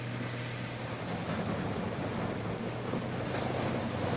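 Bandit Beast 3680 horizontal grinder's Volvo diesel engine running with a steady drone. From about one and a half seconds in it grows louder and rougher as the machine takes a load of logs into its infeed.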